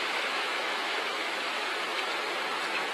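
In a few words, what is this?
ambient noise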